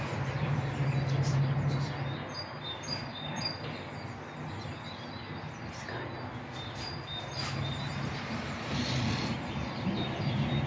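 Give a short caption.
Steady outdoor town background noise, a low hum and hiss, with small birds chirping now and then in short high notes. A few sharp clicks come through as well.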